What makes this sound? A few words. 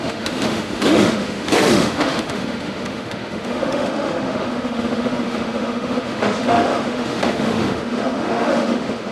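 race car engine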